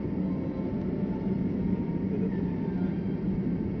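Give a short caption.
Steady cabin rumble inside a taxiing airliner after landing, the engines at idle, with a constant low hum.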